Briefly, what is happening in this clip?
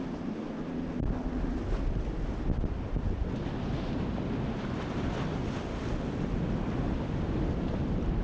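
Wind buffeting the microphone over the rush of waves and wake, with boat engines droning.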